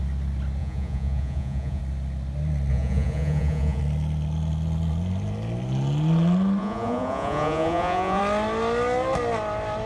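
Ferrari 458 Spider's V8 running at low revs as the car rolls out, then pulling hard with the engine note climbing steeply in pitch. The pitch dips briefly for an upshift about eight and a half seconds in, then climbs again.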